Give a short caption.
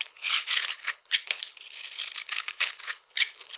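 Knife blade scraping across bars of dry soap, shaving off flakes and powder: a series of crisp scraping strokes with short pauses between, and small crackles as bits of soap break away.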